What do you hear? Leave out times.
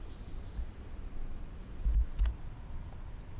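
Forest ambience: scattered short high chirps of small birds over a steady low rumble.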